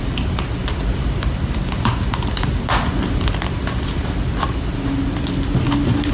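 Beagle puppy gnawing a plastic wiffle ball: faint, scattered clicks and crackles of teeth on the plastic, with one sharper crack about two and a half seconds in.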